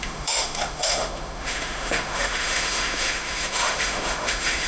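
Two sharp clinks, about half a second apart, as a small glass bowl is put down, followed by a spatula softly scraping and stirring dry oats, oat flour and chocolate chips in a mixing bowl.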